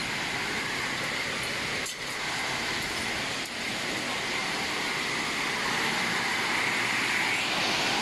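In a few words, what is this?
factory machinery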